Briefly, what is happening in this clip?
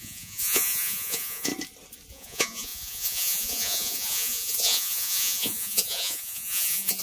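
Sliced straw mushrooms sizzling in hot oil in a wok while a metal spatula stirs them, scraping and tapping against the pan.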